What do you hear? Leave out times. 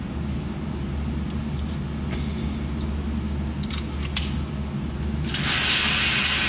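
Gunshots in an indoor firing range.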